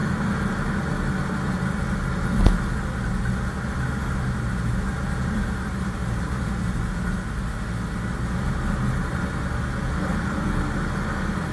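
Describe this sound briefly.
Off-road vehicle's engine running steadily at low speed with a low rumble as it drives along a snowy, icy trail.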